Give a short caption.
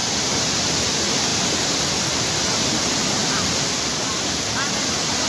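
Floodwater of a swollen river rushing in a steady, loud wash of noise.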